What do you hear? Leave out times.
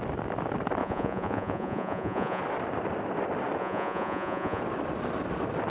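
Steady wind rush buffeting the microphone of a Yamaha YBR 125 rider on the move, with the bike's small single-cylinder engine faintly audible beneath it.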